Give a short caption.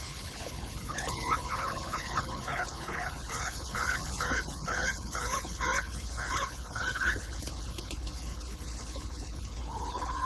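Hens clucking close by: a quick run of repeated clucks.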